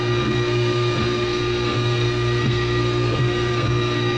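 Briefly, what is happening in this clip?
A 3D printer's stepper motors whine in short swoops of pitch as the print head lays down its first layer, over a steady hum.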